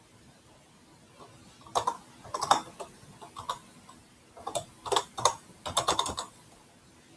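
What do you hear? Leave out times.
Computer keyboard typing in short bursts of keystrokes with pauses between them.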